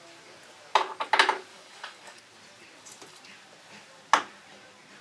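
Sharp metallic clanks from around the steam locomotive's footplate and tender: a quick run of clanks about half a second in, then a single louder clank with a brief ring near the end.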